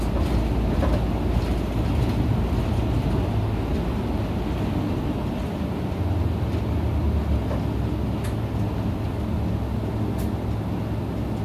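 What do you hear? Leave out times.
Isuzu KL-LV280N1 route bus's diesel engine running, heard from inside the passenger cabin.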